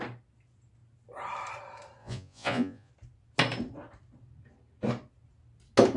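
Clicks and knocks of hand tools being picked up and set down on a workbench, with a brief rustle about a second in. The loudest knocks come about halfway through and again near the end.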